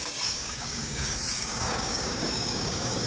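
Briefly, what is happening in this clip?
Flat metal spatula scraping and knocking against a large stainless steel pan of beef cubes, with a steady hiss under it.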